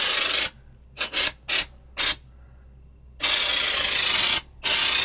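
Compressed-air undercoating spray gun spraying an oil-and-wax mix in hissing bursts as the trigger is pulled and released: one longer burst, three short quick ones, then two longer bursts near the end.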